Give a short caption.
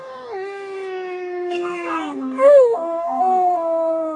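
Puppy howling: a faint howl, a short one.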